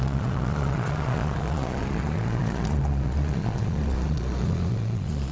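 Meltwater falling from a roof edge and splattering, heard as an even patter of drops, over a loud steady low hum.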